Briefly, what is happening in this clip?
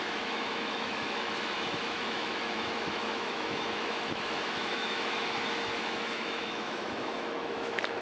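Steady running noise of a fishing boat's engine mixed with wind and water noise.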